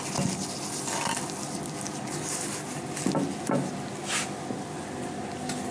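Gloved hands handling a sandwich on a ceramic plate: crinkling rustles of thin plastic gloves and a few light knocks as the bread and plate are moved, two of them close together a little past the middle. A faint steady machine hum underneath.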